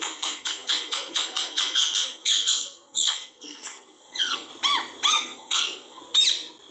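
Rose-ringed parakeet chirping in a rapid, even run of short notes, about five a second. About two seconds in it changes to a string of separate squawky calls whose pitch rises and falls.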